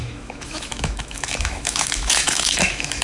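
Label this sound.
foil wrapper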